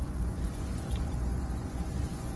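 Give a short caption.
Aquarium air pump bubbling air through a bucket of compost tea, a steady low gurgle.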